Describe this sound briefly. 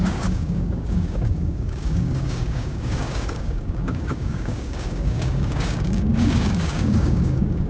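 Thunderstorm sounds.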